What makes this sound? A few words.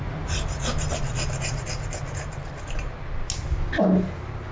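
hand saw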